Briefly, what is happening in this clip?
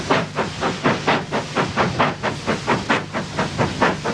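Steam locomotive chuffing.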